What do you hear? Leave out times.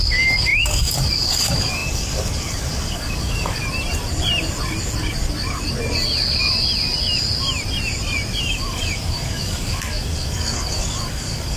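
Forest ambience: insects chirring steadily in a high pulsing pitch, with scattered bird calls.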